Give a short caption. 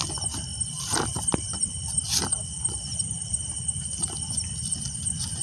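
Night insects chirring steadily in high, unbroken tones.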